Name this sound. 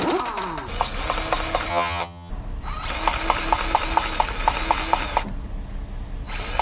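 grease gun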